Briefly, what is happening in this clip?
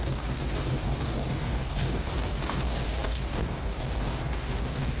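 1979 Ford Fairmont's engine running at a steady idle with a low, even drone while the clutch is being tested.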